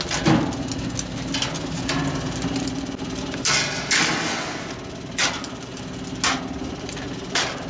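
Charcoal or wood fire burning in a brick grill, with sharp pops and cracks at irregular intervals, about one a second, over a steady low hum.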